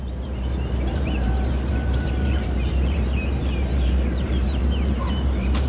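Outdoor evening birdsong fading in: many short chirps and quick calls from several small birds over a steady low rumble. Near the end come a few sharp ticks, about two or three a second.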